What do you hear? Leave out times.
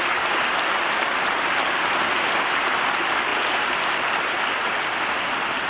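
Large audience applauding steadily in a long, unbroken ovation.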